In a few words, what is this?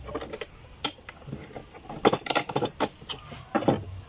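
rooster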